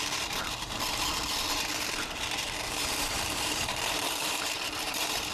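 Metal shopping cart pushed across asphalt, its wheels and wire basket rattling steadily, with a louder clatter about four seconds in.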